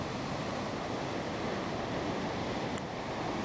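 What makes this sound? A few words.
ocean waves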